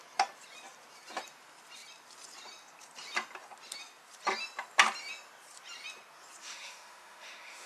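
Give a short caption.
Irregular metallic clicks and clinks of the Toyota 2AZ-FE engine's balance shaft gears and metal parts being turned and set against the engine block by hand, gear teeth knocking as they mesh.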